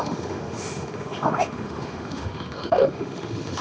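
A low, steady background hum with two short, faint bursts of a person's voice, about one and a half and three seconds in.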